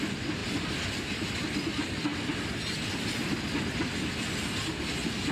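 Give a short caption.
A long rake of empty grain hopper wagons rolling past, their wheels running over the rails with a steady rumble.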